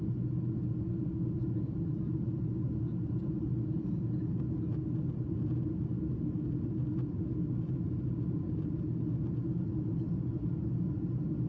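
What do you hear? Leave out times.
Steady cabin noise inside a Boeing 777-200ER: a constant low rumble from the engines and the airframe, with a few faint steady tones above it and no change throughout.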